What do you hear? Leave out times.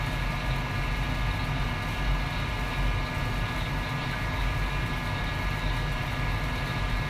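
Loud, steady roar of a restaurant wok station, with the gas wok burner and the extractor hood fan running together and a few steady whining tones over them.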